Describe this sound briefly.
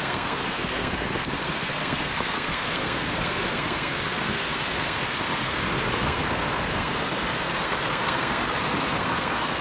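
Heavy rain falling steadily: a dense, even hiss of rain on surfaces.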